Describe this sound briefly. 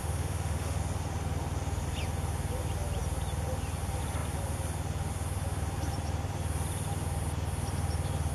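A steady high-pitched insect chorus over a low, even rumble, with a few faint clicks.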